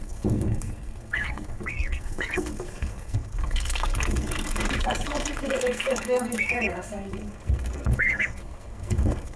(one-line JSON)
{"title": "Ottignies-Louvain-la-Neuve, Belgique - Birdsbay, hospital for animals", "date": "2016-08-08 19:45:00", "description": "Birdsbay is a center where is given revalidation to wildlife. It's an hospital for animals. This moment is when we give food to the ducklings. These scoundrels are very dirty and disseminated tons of \"Water Lens\" on the recorder !", "latitude": "50.66", "longitude": "4.58", "altitude": "78", "timezone": "Europe/Brussels"}